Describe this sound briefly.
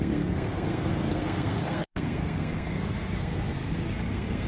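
Diesel engine of a HAMM road roller running close by, with a steady low drone.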